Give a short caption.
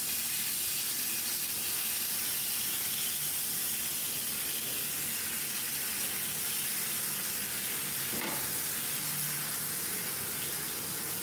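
Salmon steak frying in oil in a cast-iron skillet.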